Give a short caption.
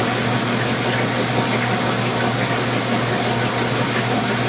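Whirlpool Heavy Duty Super Capacity top-loading washing machine running with its lid closed: a steady rush of water under a low, even hum.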